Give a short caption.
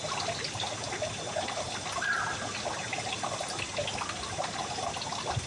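Shallow stream flowing steadily over rocks, a continuous rushing and trickling of water.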